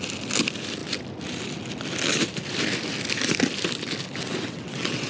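Packaging crinkling and rustling in bursts as newly unboxed neoprene chest waders are unwrapped and handled.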